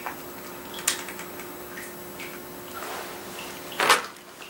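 Mobile phone keys being pressed to dial, with a few faint short high beeps over a low steady hum. About four seconds in there is one brief, louder rustle, the loudest sound here.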